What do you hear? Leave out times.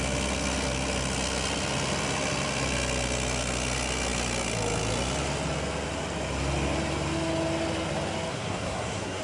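Gehl SL 5640 tracked skid steer loader working, its diesel engine running steadily under load while it pushes dirt.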